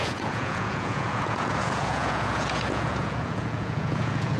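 Tennis ball struck by rackets in a rally on a clay court: a few sharp pops, one near the start, one about one and a half seconds in and one near the three-second mark, over a steady low rumble.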